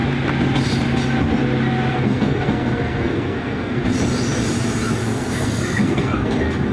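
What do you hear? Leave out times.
JR Kyushu 103 series 1500 electric train running at speed, heard from inside the motor car: its MT55 traction motors growl with steady low tones over the rumble of wheels on rail.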